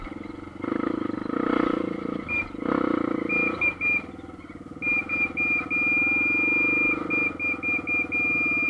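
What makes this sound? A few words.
motorcycle engine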